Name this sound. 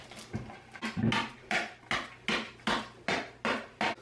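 water pouring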